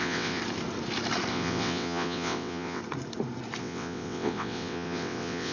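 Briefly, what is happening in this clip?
Dry leaves crackling and rustling as long-tailed macaques scamper over leaf-littered ground.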